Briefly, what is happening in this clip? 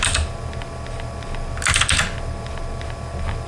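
Computer keyboard keys and mouse buttons clicking.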